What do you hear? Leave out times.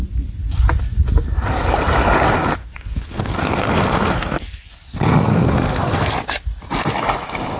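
Long-handled squeegee being pushed through liquid bitumen over a concrete slab.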